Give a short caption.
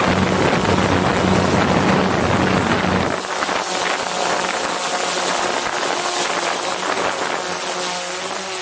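Quadcopter drone's electric motors and propellers buzzing close overhead.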